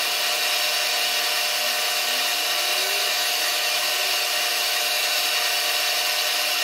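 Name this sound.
milling machine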